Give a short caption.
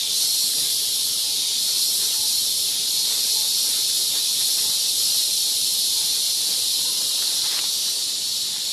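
Steady, high-pitched drone of a forest insect chorus, unchanging throughout.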